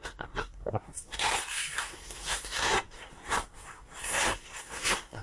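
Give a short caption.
Close-up crunching of a large slab of bubbly, rainbow-coloured ice being bitten and chewed, with dense crackling snaps that keep going throughout and a few louder bites.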